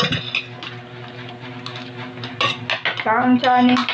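Eating utensils clinking against a plate, with a few sharp clicks about a quarter second in and again a little before the end.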